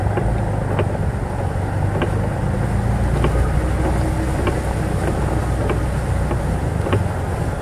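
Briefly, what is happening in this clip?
Bajaj four-stroke auto rickshaw engine running with a steady low hum, over heavy rain and tyres hissing through a flooded road.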